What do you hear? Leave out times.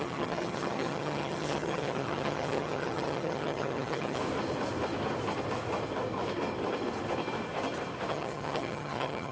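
Freight train's flat wagons rolling past, wheels clattering over the rail joints with scattered clicks.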